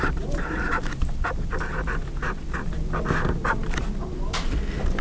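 Blue felt-tip marker writing on paper: a run of short, irregular scratchy strokes.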